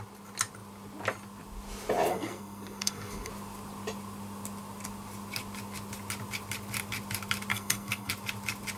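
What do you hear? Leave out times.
Many light, irregular clicks and taps from small parts of an H0 model locomotive being handled and fitted, over a steady low hum.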